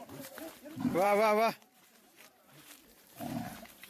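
A bull bellows once, a short loud call about a second in.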